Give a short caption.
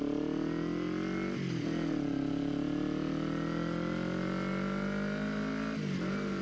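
Kawasaki Ninja 250R parallel-twin engine pulling away and accelerating.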